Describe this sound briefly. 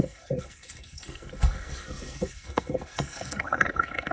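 Bubbling from air blown through a straw into a tub of bubble-painting ink, building a froth of bubbles. It starts as scattered gurgles and pops.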